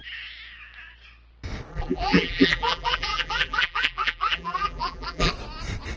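A young man laughing: a long run of quick giggles that starts about one and a half seconds in, after a quiet stretch of faint room hum.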